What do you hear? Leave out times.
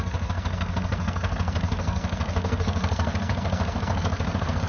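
Miniature steam traction engines running, a steady, fast mechanical beat.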